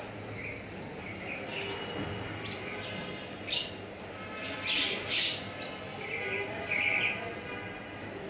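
Small birds chirping in short scattered calls over the faint steady sizzle of cornflour-coated chicken pieces frying in oil in a pan.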